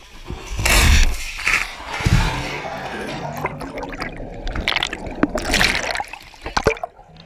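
A person plunging into a swimming pool: a loud splash about a second in, then bubbling and churning water heard from under the surface, with irregular sloshes that die down near the end.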